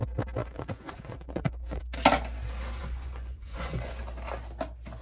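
Cardboard box being cut and pulled apart by hand: a string of short snips, scrapes and crackles, with one louder burst about two seconds in.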